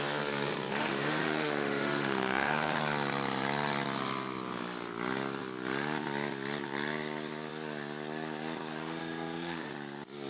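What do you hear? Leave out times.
Trail motorcycle engines revving hard, the pitch rising and falling again and again with the throttle.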